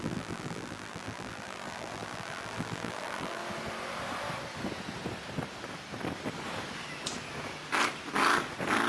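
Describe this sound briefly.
Off-road competition vehicles' engines revving hard over rough ground, the note climbing and dropping again and again through the gears.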